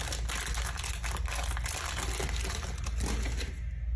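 Foil wrapper of a Pokémon card booster pack crinkling in the hands as the pack is opened and its cards are pulled out, a quick irregular crackle that thins out near the end.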